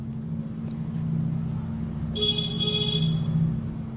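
Traffic noise: a vehicle rumbling past, with a brief high-pitched horn toot about two and a half seconds in, over a steady low hum.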